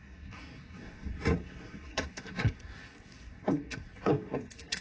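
Irregular sharp knocks and clatters on the floor of an aluminium jon boat as a small flathead catfish is unhooked and handled on deck. The knocks start about a second in and come thicker near the end.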